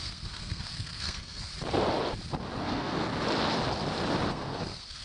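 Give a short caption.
Wind buffeting the microphone over the steady hiss of skis sliding on snow.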